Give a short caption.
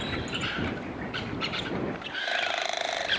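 Frigatebird colony calling: repeated high chattering calls.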